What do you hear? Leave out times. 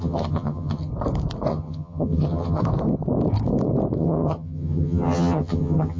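Wind rushing over the camera microphone while skiing downhill through fresh snow, with the skis hissing on the snow.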